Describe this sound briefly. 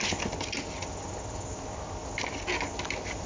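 Irregular clicks, taps and scrabbling of a kitten's claws and paws on a plastic laundry basket as it climbs over the rim and plays, the light basket knocking now and then.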